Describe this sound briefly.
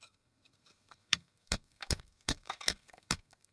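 A steel pick tip tapping and scraping against rock and gravel around an embedded agate nodule, in irregular clusters of sharp clicks and knocks.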